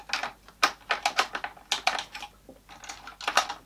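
Lipstick tubes and small plastic makeup items clicking and clattering as they are rummaged through on a makeup shelf: a quick, irregular run of sharp clicks.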